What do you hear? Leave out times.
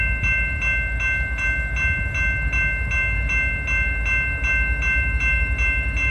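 Railway crossing bell ringing in a fast, regular pulse while a CN freight train led by a GE ET44AC diesel locomotive approaches.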